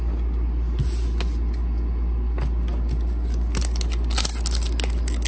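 Foil booster pack wrapper of a Pokémon trading card pack crinkling and tearing as it is ripped open, starting about three and a half seconds in, over a steady low hum. Before that there are only light handling ticks.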